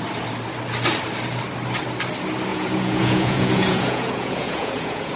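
A steady low motor hum over a background of noise, with a couple of faint clicks about a half and one and a half seconds in.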